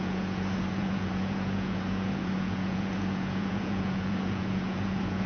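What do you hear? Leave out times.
Steady room hum: an air conditioner's fan rushing evenly, with a constant low drone underneath.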